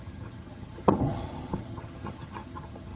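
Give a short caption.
Wooden cabinet panels handled and fitted together by hand: scattered light knocks and taps with some rubbing and scraping.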